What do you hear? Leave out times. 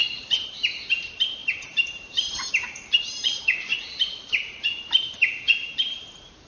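Birds chirping steadily.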